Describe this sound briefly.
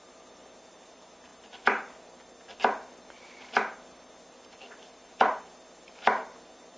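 Chef's knife chopping carrot on a wooden cutting board, dicing it into small cubes: six sharp knocks of the blade.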